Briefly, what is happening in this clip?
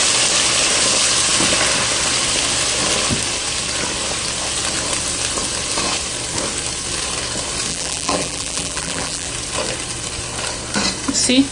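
Blended raw pepita (pumpkin seed) paste frying in hot palm oil and vegetable oil in a pan: a sizzling hiss that starts loud as the wet paste meets the oil and slowly dies down.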